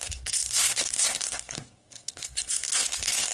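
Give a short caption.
Trading card packs being opened and handled: wrappers tearing and crinkling and cards sliding against each other.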